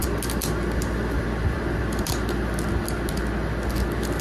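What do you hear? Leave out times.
Plastic shrink-wrap crinkling as an AirPods Pro box is handled, with a scatter of sharp taps and clicks, over a steady low hum.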